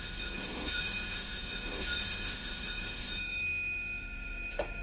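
Electric alarm bell of an emergency safety shower station ringing steadily as its warning system is tested. The ringing stops about three seconds in, leaving a faint ring that dies away over the next two seconds.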